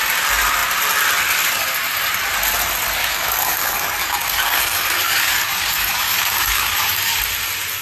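Toy train locomotive running on its track: a steady mechanical whirring and rattling from its small motor, gears and wheels.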